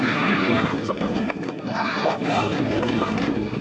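Wind rushing over the microphone and the rumble of a roller coaster train in motion, with riders' voices crying out twice, near the start and about two seconds in.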